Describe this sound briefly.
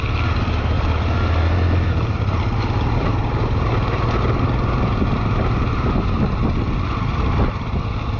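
Motorcycle engine running steadily while riding, mixed with wind rushing over the microphone.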